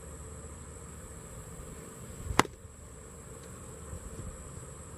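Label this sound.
baseball mitt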